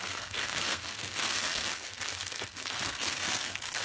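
Plastic courier mailer bag crinkling and rustling as it is handled and opened, an irregular run of crackles.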